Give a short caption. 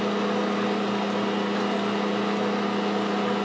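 Ankarsrum Assistent Original (AO) stand mixer running at low speed, a steady motor hum, as it stirs cream cheese batter.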